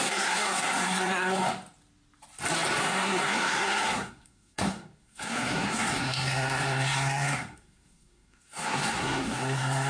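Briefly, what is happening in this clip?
Electric immersion hand blender run in short bursts, mashing raw chicken breast in an enamel pot.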